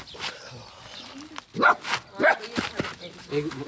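A dog barking twice, about half a second apart, near the middle.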